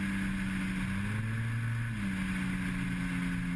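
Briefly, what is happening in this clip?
Yamaha TMAX maxi-scooter's parallel-twin engine at full throttle, its CVT holding the revs at one steady pitch along the straights.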